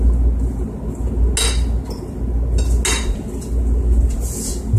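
Two sharp clinks of a metal utensil against a plate, about a second and a half apart, over a low steady hum.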